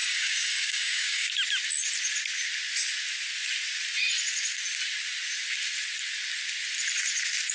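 Small ground-feeding birds, dark-eyed juncos and sparrows, with scattered short high chirps and clicks over a faint hiss. A cluster of quick chirps comes about one to two seconds in, and a few soft ticks come near the end.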